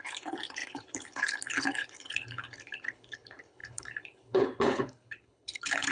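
Thick blended chile sauce pouring and dripping through a stainless mesh sieve into a plastic bowl. Just before the middle come two sharp knocks as the blender jar is set down on the counter, and near the end a louder stretch of splashing and swishing as the sauce drains through the sieve.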